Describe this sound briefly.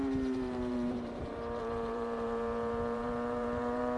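A Kawasaki ZX-6R's inline-four engine running under way at high revs.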